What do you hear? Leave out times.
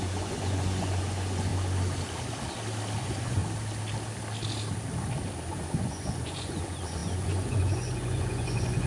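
Small boat's outboard motor running at low speed, with water washing along the hull.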